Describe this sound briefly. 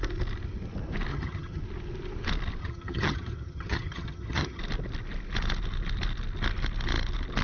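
Bicycle rolling along a paved path, heard from a GoPro riding along: steady tyre rumble and wind noise on the microphone.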